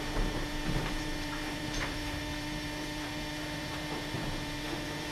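Low, steady electrical mains hum in the recording, with a few faint knocks in the first two seconds.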